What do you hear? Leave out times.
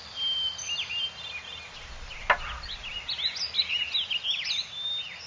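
Woodland birdsong: small birds singing in short chirping phrases that come and go.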